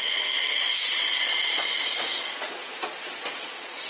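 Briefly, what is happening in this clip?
JR West 227 series electric train running past, its wheels clicking over rail joints.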